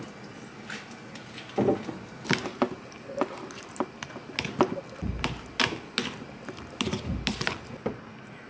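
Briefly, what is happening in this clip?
Home kitchen cooking sounds.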